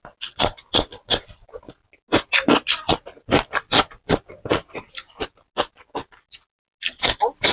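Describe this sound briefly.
Close-up crunching and chewing of a crisp raw cucumber slice.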